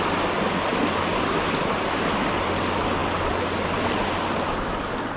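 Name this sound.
stream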